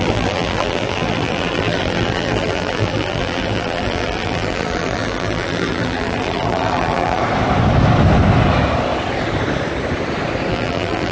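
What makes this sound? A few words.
truck engine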